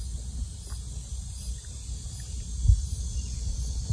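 Outdoor ambience: steady high insect chirring over a low rumble, with a single dull thump about three seconds in.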